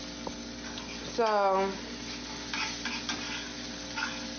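Salmon frying in olive oil in a pan: a steady sizzle, with a few soft scrapes of a spatula chopping up the fish about three and four seconds in.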